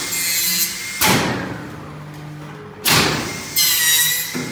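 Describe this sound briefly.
YIKE BENDER CNC metal-strip bending machine working.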